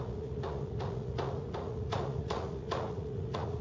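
Chalk tapping on a blackboard as a row of zeros is written, about ten quick strokes at two or three a second, over a faint steady hum.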